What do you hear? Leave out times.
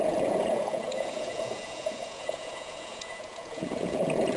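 Scuba breathing through a regulator underwater.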